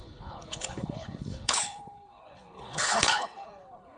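Two gunshots at steel targets, each with a metallic clang as the steel is hit. The first comes a little under two seconds in and leaves a short clear ringing tone. The second, louder, follows about a second and a half later.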